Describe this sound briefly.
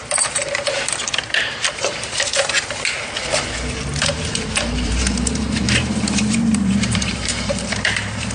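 Irregular clicks and taps of plastic lines, hose clips and connectors being handled and pried loose on top of a Mercedes engine.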